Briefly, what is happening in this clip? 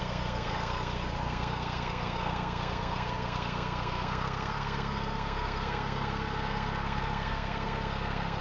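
The 1950 Allis-Chalmers HD5 crawler's two-cylinder GM two-stroke diesel, running steadily.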